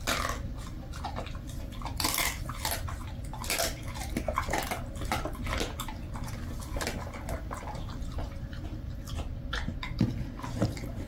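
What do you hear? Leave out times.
A Jindo dog chewing a dried chicken foot treat, with irregular crisp crunches as he bites down.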